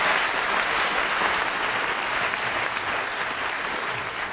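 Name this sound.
audience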